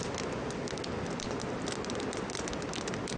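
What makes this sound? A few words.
crackling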